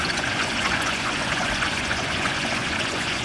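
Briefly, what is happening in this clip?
Water falling into a garden koi pond, trickling and splashing steadily without a break.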